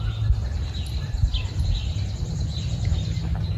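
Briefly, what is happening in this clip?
Outdoor ambience: faint bird chirps scattered over a steady low background rumble.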